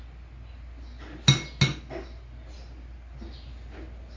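Two sharp clinks in quick succession, about one and a half seconds in: a ceramic bowl knocking against the blender's jar as eggs are poured in.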